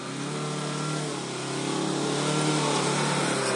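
Tata Safari Storme 400 VARICOR's 2.2-litre diesel engine working hard at steady revs as the SUV pushes through soft sand, growing louder as it comes closer.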